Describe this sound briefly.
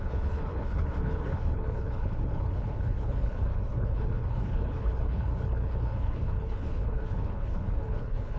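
Semi truck cruising on the highway: a steady low drone of the diesel engine and road rumble.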